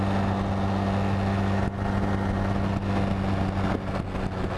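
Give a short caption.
Honda Rebel 250's air-cooled parallel-twin engine running steadily at cruising speed, with a constant rush of wind and road noise.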